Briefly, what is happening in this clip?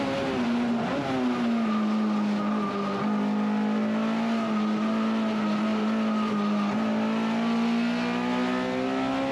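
Honda S2000 race car's four-cylinder VTEC engine at full throttle, heard from inside the cockpit.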